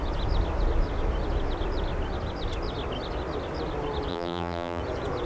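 Distant jet engines of a Boeing 767-300 taxiing, a steady rumble and hiss with a faint held whine. Over it a bird sings a fast run of short high chirps, several a second.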